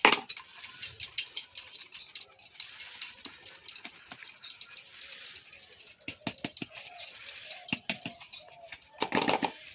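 Flour being sifted through a hand sieve into a steel plate: quick irregular taps and a light rasping as the sieve is shaken and knocked by hand. A bird chirps briefly several times in the background.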